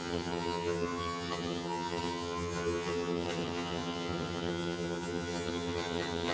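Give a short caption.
NYC Subway R211A car's Alstom OptONIX IGBT-VVVF propulsion accelerating away from a station.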